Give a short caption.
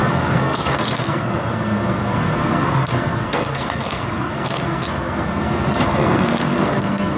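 TIG welding arc on steel, powered by a MultiPro MIG-MMA/TIG 160 AS-MZ inverter welder running on argon.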